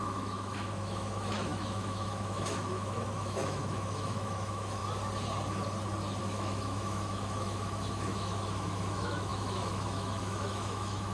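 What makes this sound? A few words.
refrigeration hum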